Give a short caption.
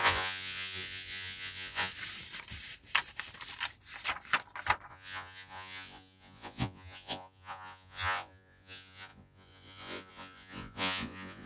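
Sheets of paper being handled on a cloth-covered table: scattered taps and paper rustles.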